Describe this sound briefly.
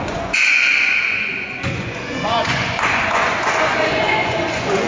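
A basketball bounced a few times on a hardwood gym floor, with spectators talking in the background.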